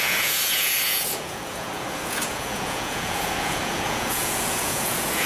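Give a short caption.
Rotary milking parlour: air hissing into the vacuum teat cups of an EzyCups milking cluster as they are put on a cow's teats.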